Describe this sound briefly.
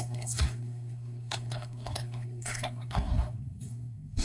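Computer keyboard typing.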